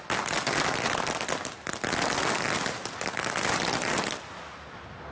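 Feu de joie: a guard of honour's rifles fired one after another down the ranks in quick succession, a dense rippling crackle of shots that runs for over four seconds and then stops. This is the third and last ripple of the salute.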